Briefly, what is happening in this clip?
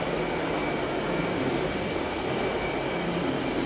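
Steady, dense din of a busy exhibition hall.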